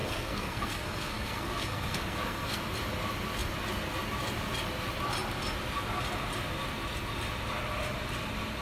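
Commercial drum coffee roaster running mid-roast: a steady mechanical whir with a faint held tone, and scattered faint ticks from the beans tumbling in the drum.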